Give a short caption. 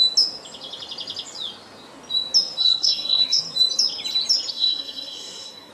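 Great tit singing.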